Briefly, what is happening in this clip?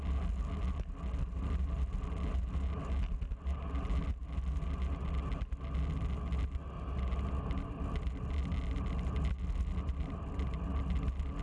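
Steady rush of wind buffeting a bike-mounted camera's microphone while a road bicycle rides at speed, with a constant hum of the ride along the road.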